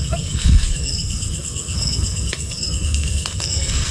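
Night insect chorus: a steady high buzz with short chirps repeating a little under once a second. Under it, a low rumble of camera handling, with a thump under a second in and a few faint clicks later.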